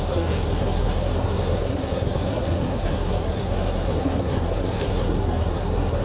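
Steady low drone of a ship's engines and machinery, an even rumble with no change in level. A couple of faint light clicks sound near the end.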